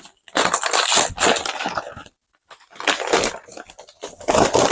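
Brown wrapping paper crinkling and tearing in irregular bursts as a parcel is unwrapped by hand, with a brief pause about two seconds in.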